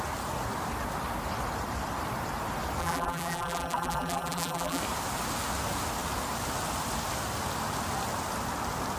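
Wind blowing steadily: an even, unbroken rush with a low rumble underneath, neither gusting up nor dying away.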